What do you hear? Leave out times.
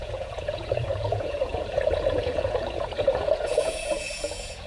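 Scuba breathing heard underwater through a regulator: slow cycles of inhaling and exhaling.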